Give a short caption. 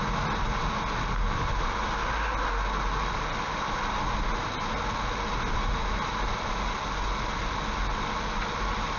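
Car driving steadily along a highway, heard from inside the cabin: constant tyre and road rumble with the engine running underneath.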